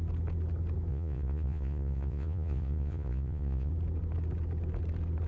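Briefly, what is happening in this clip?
Motorcycle running at a steady speed while being ridden, heard as a loud, even low rumble with a steady engine drone.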